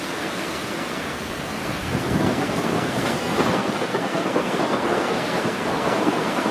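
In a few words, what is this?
wind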